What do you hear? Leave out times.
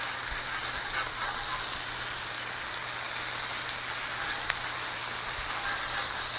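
Bacon sizzling on a Blackstone flat-top steel griddle.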